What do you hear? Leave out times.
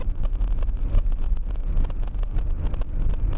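Car driving in traffic, heard from a dashcam inside the cabin: a loud, steady low rumble of road and engine noise with some wind noise.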